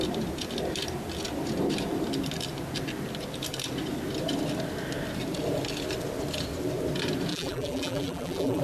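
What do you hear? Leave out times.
Chicken wire being bent around a terracotta pot and pressed down by hand: irregular light clicks and scratchy rattles of the wire mesh.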